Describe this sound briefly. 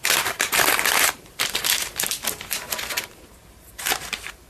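Plastic cling film and baking parchment crinkling and rustling in irregular bursts as they are handled around a sheet of rolled cookie dough.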